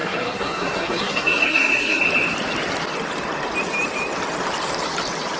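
Steady rush of fast-flowing creek water, running high. A few faint high-pitched trills sound over it at times.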